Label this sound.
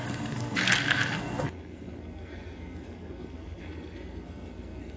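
ice stirring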